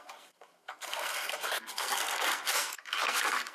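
Clear plastic packaging insert and cardboard box crinkling and rustling as a vinyl Funko Pop figure is taken out of its box: a few light clicks, then a long stretch of rustling and a louder burst near the end.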